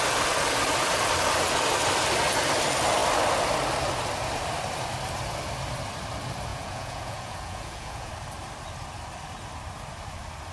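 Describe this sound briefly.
Hornby O gauge clockwork locomotives running with a goods train on tinplate track: the steady whirr of the wound clockwork mechanisms and the rattle of wheels on the rails.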